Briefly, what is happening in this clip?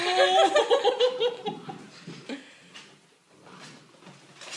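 Six-week-old goldendoodle puppies at rough play.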